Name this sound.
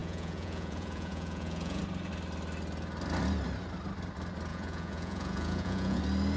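UTV engine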